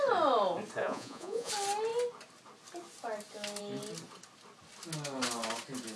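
A woman's high-pitched, drawn-out wordless vocal exclamations: the first slides steeply down in pitch, later ones rise or are held, with quieter gaps between them.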